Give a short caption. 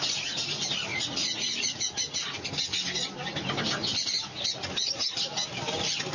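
Many caged birds, budgerigars and other small cage birds among them, chirping and chattering together in a constant high-pitched din.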